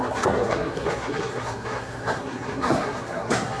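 A handful of sharp slaps and thumps, spread across the few seconds, from wrestlers striking and grappling in a ring, over a steady low hum in the hall.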